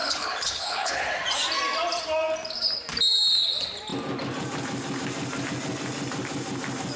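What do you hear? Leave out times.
Basketball game in a sports hall: the ball being dribbled on the hardwood floor in an even beat, with players and spectators shouting.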